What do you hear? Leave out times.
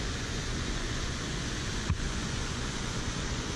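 Waterfall rushing: a steady, even hiss of falling water.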